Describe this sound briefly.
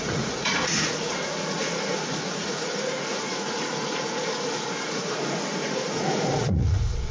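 Washing dishes by hand in a stainless steel kitchen sink: plates and cutlery clink and knock.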